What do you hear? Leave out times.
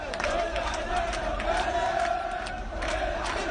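A loud crowd of protesters shouting.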